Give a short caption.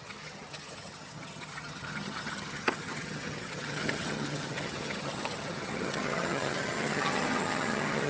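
New-generation Land Rover Defender crawling slowly over a muddy woodland track, with a low engine note and tyre noise and a few sharp clicks.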